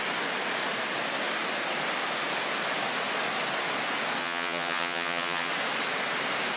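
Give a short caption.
Steady rush of a shallow river running over rocks.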